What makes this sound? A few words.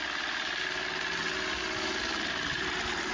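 electric fan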